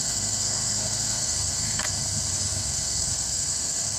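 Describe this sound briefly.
A steady, high-pitched chorus of insects, with a low rumble underneath.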